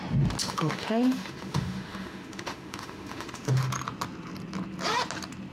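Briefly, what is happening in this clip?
Coins clinking in a clear acrylic stacking coin tower as it is handled and set down.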